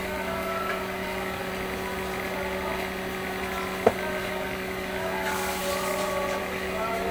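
Steady low electrical hum, with one sharp click about four seconds in.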